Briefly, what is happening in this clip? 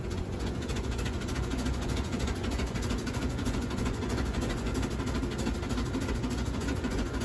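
Steam road locomotive heard from its footplate while driving along: the steady, loud running noise of the engine and gearing.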